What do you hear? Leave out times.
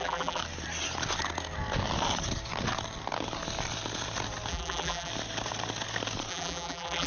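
Ice skate blades scraping and gliding over rough, chewed-up outdoor ice, with several louder rasping scrapes along the way.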